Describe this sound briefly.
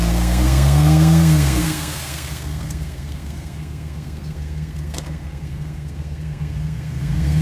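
Jeep Wrangler's engine revving hard in about five separate bursts, each rising and falling in pitch, with a hiss of spraying mud and water as the tyres spin in a deep mud pit.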